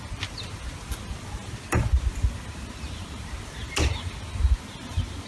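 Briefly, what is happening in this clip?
Steel-tip darts striking a Winmau Blade 4 bristle dartboard.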